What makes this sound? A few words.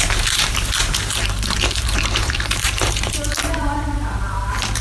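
dog eating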